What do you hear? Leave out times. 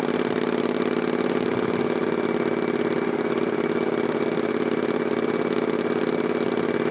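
Triumph Scrambler 900's parallel-twin engine through an aftermarket 'VW pipes' exhaust, under way. It eases off briefly.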